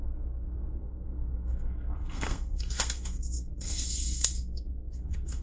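Paper rustling and crinkling as the folded paper tag of a SWAT-T tourniquet is handled and unfolded. Short scratchy rustles begin about two seconds in, and the longest comes about three and a half seconds in. A steady low hum sits underneath.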